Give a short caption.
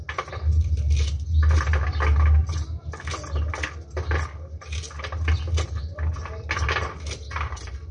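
Corn kernels being rubbed off the cob by hand, clicking and rattling irregularly as they drop onto a steel plate, over a steady low hum.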